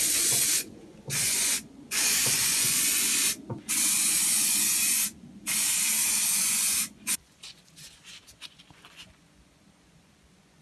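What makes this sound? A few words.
spray can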